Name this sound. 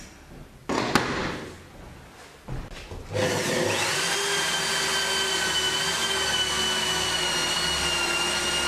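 electric drill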